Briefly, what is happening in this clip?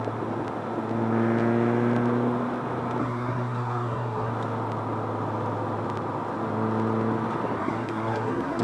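Opel Corsa B driving, heard from inside the cabin: a steady low engine hum over road noise.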